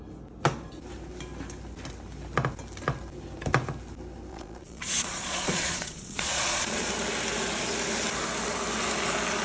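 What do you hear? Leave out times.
Eggs sizzling in a hot frying pan.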